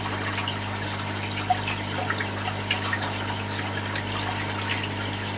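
Aquarium water bubbling and trickling, with scattered small pops, over a steady low electrical hum from running tank equipment.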